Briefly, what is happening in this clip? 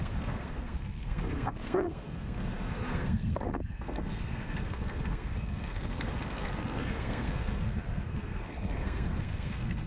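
Wind buffeting the microphone of a camera on a mountain bike riding fast down a dirt trail, a steady low rumble mixed with tyre noise on packed dirt.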